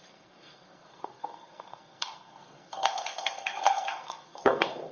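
Backgammon dice shaken, a quick run of clicks about three seconds in, then thrown onto the board, clattering near the end. One sharp click comes a little earlier.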